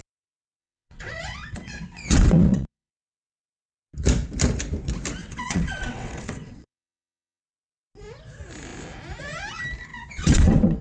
Sound effects > Objects / House appliances
DOORWood-Samsung Galaxy Smartphone, CU Front, Open, Close, Squeaks Nicholas Judy TDC
Front door open and close with squeaks.
close, front, door, squeak, open